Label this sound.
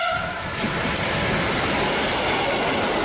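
freight train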